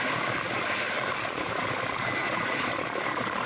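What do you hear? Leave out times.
Airbus AS350B3 AStar helicopter running on the ground with its main rotor turning: steady engine and rotor noise with a steady high whine over it.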